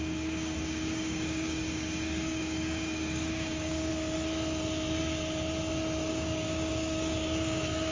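12-volt macerator pump running steadily as it pumps camper waste water out through a hose: a constant motor hum with a steady tone in it.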